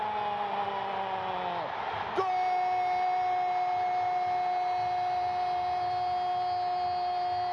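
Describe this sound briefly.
A Spanish-language football commentator's goal call.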